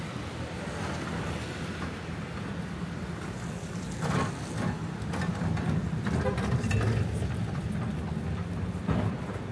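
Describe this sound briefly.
Steady low vehicle rumble.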